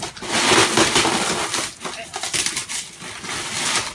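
Plastic wrap and paper packaging crinkling and rustling as it is pulled off a mirror, in irregular crackles with a few sharper bursts.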